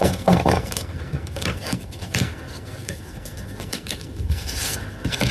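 Card stock being handled and lined up by hand: scattered light taps and rustles of paper, the loudest about half a second in.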